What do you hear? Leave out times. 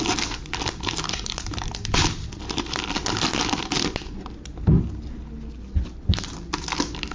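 Foil wrappers of Topps Stadium Club baseball card packs crinkling and tearing as they are ripped open, in stretches with short pauses and a few sharp taps.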